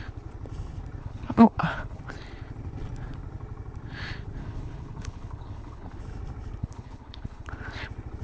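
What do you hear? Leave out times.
Suzuki Van Van 125's small single-cylinder four-stroke engine running steadily at low speed on a rough dirt track. A few brief sharp sounds sit over it.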